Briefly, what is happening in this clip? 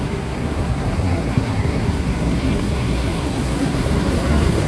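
White water rushing and churning out of a stone culvert at a pond outlet, a steady rush of noise.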